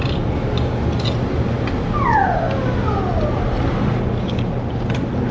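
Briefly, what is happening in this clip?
Steady low hum of a small noodle shop's background, with scattered light clicks and clinks of spoons and chopsticks against soup bowls.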